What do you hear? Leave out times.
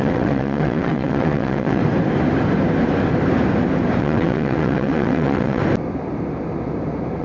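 Steady cabin noise of a jet airliner in flight, heard from inside the cabin: an even rushing hum with no distinct events.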